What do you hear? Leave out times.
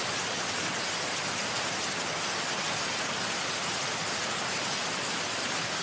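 Duduma Waterfall, a tall horsetail falls: a steady rush of falling water, even and unbroken throughout.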